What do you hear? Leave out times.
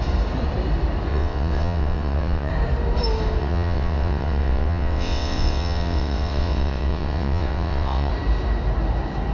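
Steady wind noise rumbling on the microphone high up on a stationary fairground ride, with faint, indistinct sounds of the fairground and voices far below.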